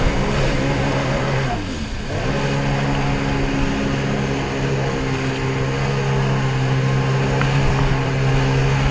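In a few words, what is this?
jet ski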